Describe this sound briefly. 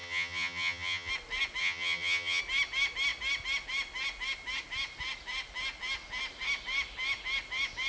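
Juvenile peregrine falcon calling.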